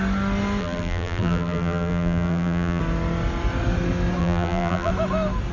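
1996 Mazda Miata's 1.8-litre four-cylinder engine, with its replacement bottom end, accelerating hard as heard from inside the cabin. The engine note rises, drops at an upshift about one and a half seconds in, then climbs steadily again and drops at another shift near the end.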